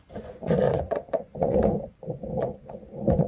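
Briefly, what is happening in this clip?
Hands handling a silicone mould holding setting Alumilite resin on a plastic-covered worktable.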